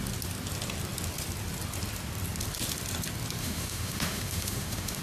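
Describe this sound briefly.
Wood log fire burning in a fireplace: irregular crackles and sharp pops over a steady low rumble of flame.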